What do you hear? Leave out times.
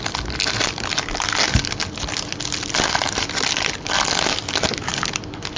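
Clear plastic wrapper of a hanger pack of basketball trading cards crinkling and tearing as it is opened and the cards are pulled out, in irregular rustles and crackles.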